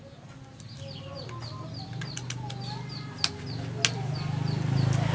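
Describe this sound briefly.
Sharp clicks of a screwdriver working the wire terminals of a jet pump's pressure switch.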